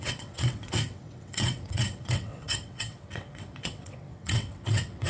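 Kitchen knife tip scraping the bloodline out along the backbone of a gutted grunt (isaki), as a run of short scratchy strokes, roughly two or three a second.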